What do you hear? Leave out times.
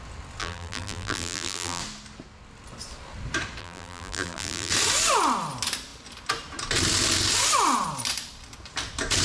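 Impact wrench loosening wheel lug bolts in four short runs, three of them ending in a falling whine as the tool spins down. A few sharp metal knocks follow.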